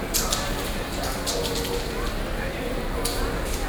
行天宮, Taipei City - Walking in the temple
Walking in the temple, Environmental sounds
Binaural recordings